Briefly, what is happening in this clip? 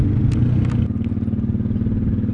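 Yamaha Wolverine side-by-side's engine working slowly under load.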